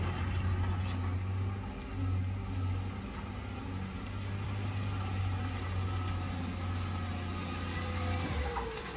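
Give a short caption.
Diesel engine of heavy earthmoving machinery running steadily.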